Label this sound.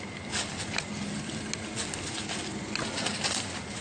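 rustling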